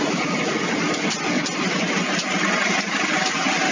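Diesel-electric locomotive passing close by with its diesel engine running loud and steady, and a few sharp clicks from the wheels on the rails.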